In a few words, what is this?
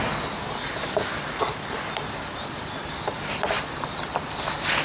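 tubers on wood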